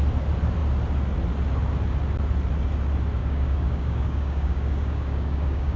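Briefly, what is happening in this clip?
Steady low rumble of an idling truck engine, a constant hum with a noisy haze over it.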